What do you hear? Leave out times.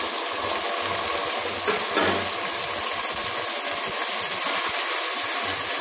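Raw chicken pieces sizzling loudly in hot mustard oil with fried onion and ginger-garlic paste.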